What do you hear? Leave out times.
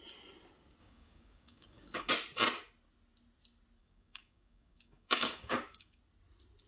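Small metal clicks and clatter of a miniature challenge padlock and small metal tools being handled.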